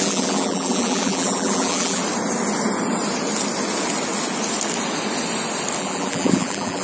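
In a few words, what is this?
smoke charge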